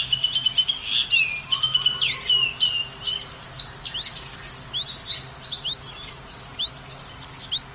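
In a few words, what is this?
bird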